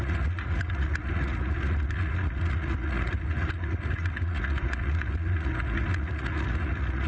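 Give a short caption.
Steady wind rush and road rumble from a bicycle in motion, picked up by a GoPro mounted on the seat post; a loud, even low-pitched drone with no separate events.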